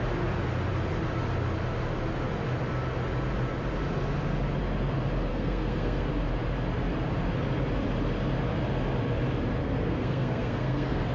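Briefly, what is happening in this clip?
Steady low drone of a ship's running machinery.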